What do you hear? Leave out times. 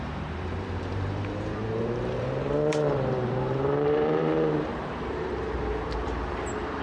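Road traffic: cars driving by, their engines rising and falling in pitch as they pass, over a steady low rumble.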